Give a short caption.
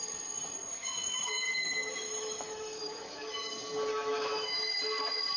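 Steel wheels of a Hanshin Railway electric train squealing against the rails as it runs past, with several shrill overlapping tones over the rumble of the train.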